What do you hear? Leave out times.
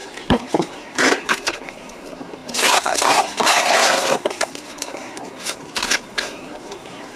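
Cement mortar mixed with gravel being worked by hand and with a mason's trowel: stretches of gritty scraping, three of them longer, with many sharp clicks and knocks of grit and stone in between.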